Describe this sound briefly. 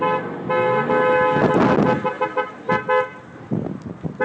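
Car horn honking in about four long blasts.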